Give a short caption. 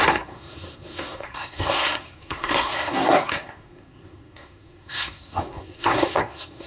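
Paper pages of a large bound notebook being turned and smoothed flat by hand.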